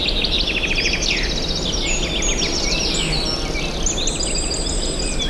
Unnamed Road, Slovakia - Mountain Meadow in High Tatras
Mountain meadow in summer. Surrounded by coniferous forest, altitude approx. 1400 meters.